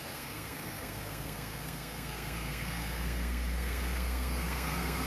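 Heavy rain pouring down on a wet street, a steady dense hiss. A low rumble builds about a second in and is strongest in the second half.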